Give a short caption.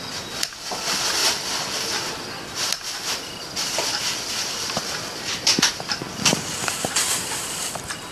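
Soft rustling and handling noises.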